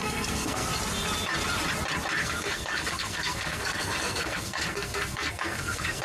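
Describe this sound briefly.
Metal spatula scraping and clacking against a black wok as a cook stirs frying food, with a steady sizzle underneath.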